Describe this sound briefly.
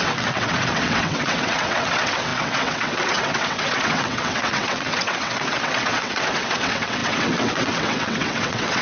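Steady thunderstorm rain, a dense patter of drops.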